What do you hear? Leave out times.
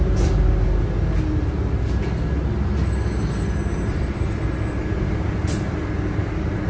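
Inside a LiAZ 5292.71 city bus under way: a steady low rumble of drivetrain and road.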